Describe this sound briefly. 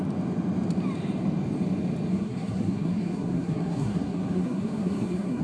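Airbus A340-600 cabin noise during the takeoff roll: its four Rolls-Royce Trent 500 engines at takeoff thrust and the runway rumble blend into a loud, steady low drone.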